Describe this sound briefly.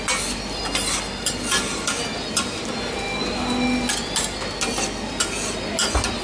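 Steel spatulas scraping and clacking on a large flat iron griddle while beef fried rice is stir-fried and scooped up, with a sizzle underneath.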